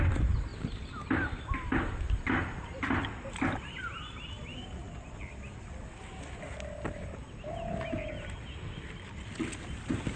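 Animals calling, mostly birds: a run of short sharp calls, a few short low whistled notes, and a rapid high chittering about three and a half seconds in that comes back near the end.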